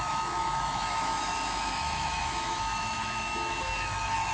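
Handheld hair dryer running steadily: a loud rush of blown air with a steady whine from its motor and fan, blowing over wet hair.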